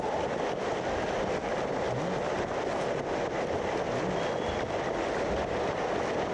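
Audience applauding steadily in a theatre.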